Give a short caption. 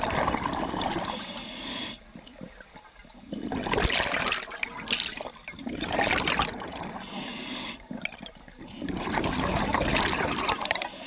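Scuba diver breathing through a regulator underwater: hissing inhalations alternating with bubbling, gurgling exhalations, slow and steady.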